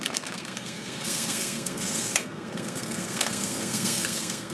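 Coarse salt poured from a tub over shrimp on a foil-lined grill plate: a gritty patter of grains hitting foil with scattered ticks, louder from about a second in.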